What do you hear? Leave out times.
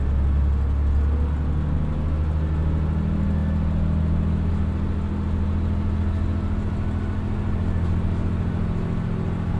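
Komatsu DMF11HZ six-cylinder diesel engine of a KiHa 100 railcar pulling the train along and accelerating, heard from inside the passenger car.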